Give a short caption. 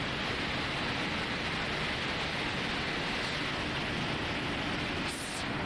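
Machinery of a regenerated-rice production line running: a loud, steady noise with no rhythm and a faint low hum under it.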